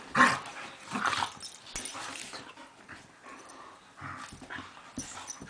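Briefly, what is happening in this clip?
Two dogs, a beagle mix and a pit bull, play-wrestling and mouthing each other's faces.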